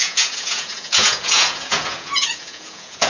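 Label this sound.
car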